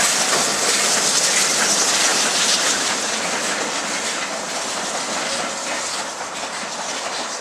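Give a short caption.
BR Britannia class 4-6-2 steam locomotive 70013 passing with a coach, its wheels clattering over rail joints and pointwork.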